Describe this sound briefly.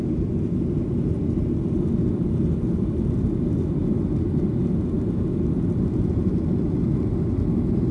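Steady low rumble of an airliner's engines and rushing air heard inside the cabin as the plane climbs after takeoff.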